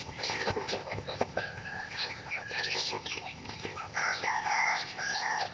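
Chickens foraging: many short clucks and high peeps. About four seconds in, a louder, harsh call lasting about a second and a half, a rooster crowing once.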